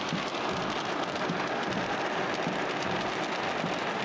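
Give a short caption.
Heavy thunderstorm downpour.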